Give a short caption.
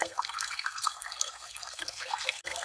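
Water trickling from a bamboo pipe and splashing into a shallow stone-lined pond: a steady splashing with frequent small drips.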